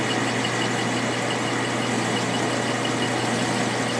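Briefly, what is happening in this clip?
Metal lathe running steadily, its chuck spinning a vise guide rod as the rod is cut down, with a constant low hum.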